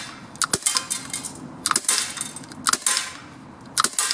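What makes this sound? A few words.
pellet gun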